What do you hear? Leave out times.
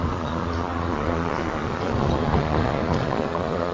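Downtown street traffic noise.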